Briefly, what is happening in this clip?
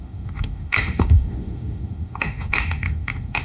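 Irregular light clicks and knocks of USB cable plugs being handled and swapped at a USB power meter.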